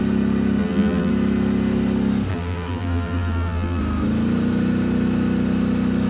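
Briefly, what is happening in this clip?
CFMoto CForce 1000 ATV's V-twin engine through an Akrapovic exhaust, ridden hard.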